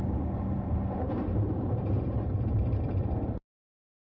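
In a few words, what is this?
train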